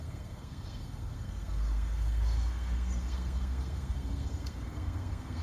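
A metal ladle clinks once, sharp and ringing, against a stainless steel cooking pot near the end, over a low steady rumble.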